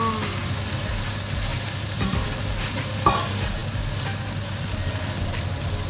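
Sizzling from a frying pan of meat-and-tomato sauce as drained spaghetti is tipped in and stirred with chopsticks. A short squeak comes near the start, and a sharp metal clink about three seconds in as the steel colander is set down.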